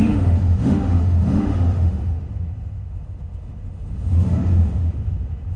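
A 502 cubic-inch big-block V8 heard from inside the car's cabin. It starts up and is blipped three times in quick revs, settles toward idle, then is revved once more near the end, the tachometer needle following it.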